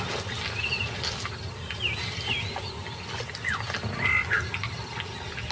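Wild outdoor ambience: scattered short chirping and croaking calls of small animals, a few each second, some sliding down in pitch, over a low steady background.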